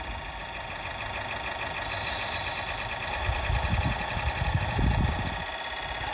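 Garden-railway model diesel locomotive running slowly along the track, a steady mechanical whirr with fast regular ticking, growing a little louder as it approaches.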